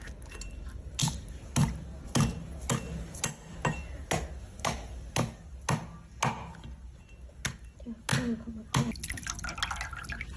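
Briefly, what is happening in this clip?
A meat cleaver chopping through a large catfish's head on a wooden chopping block.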